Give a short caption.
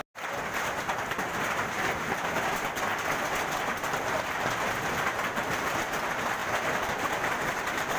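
Hailstorm.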